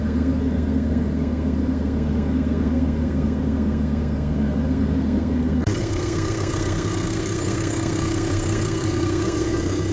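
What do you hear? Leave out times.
Cat 420F backhoe loader's four-cylinder diesel engine running steadily at about 2,200 rpm in neutral, its exhaust particulate filter plugged with soot.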